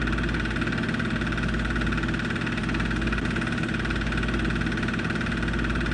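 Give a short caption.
Film projector running: a steady motor hum with a low throb that pulses slowly and evenly.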